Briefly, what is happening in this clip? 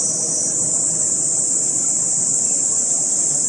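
Insects giving a continuous, high-pitched 'jii' buzzing drone at dusk, steady throughout.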